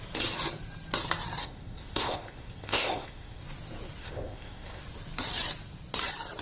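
A spatula scraping and stirring sliced banana blossom in a sizzling metal wok: short scrapes about once a second over a steady sizzle. It falls nearly silent shortly before the end.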